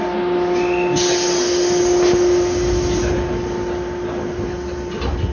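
Air-operated sliding doors of a JR Kyushu 415-series EMU closing at a station stop: a hiss of air about a second in, then a thud near the end as the doors shut. Under it runs a steady hum from the standing train.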